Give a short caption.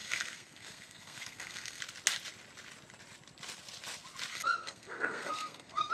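Dry grass and twigs rustling and snapping as they are pulled up and gathered by hand.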